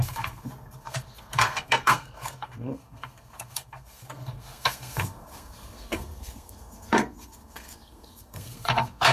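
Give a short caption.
Plastic drum lid with a rubber-rimmed edge being lifted off the drum and handled, giving a series of irregular knocks, clatters and scrapes of plastic on plastic.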